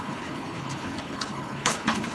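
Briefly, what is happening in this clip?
HDPE/PP thick-board extrusion line running.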